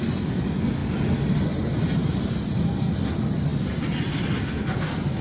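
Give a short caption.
Freight cars of a slow CSX train rolling past at close range.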